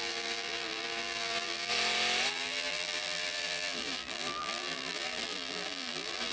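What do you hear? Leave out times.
Engine of a mud-bogging off-road vehicle revving hard in a mud pit.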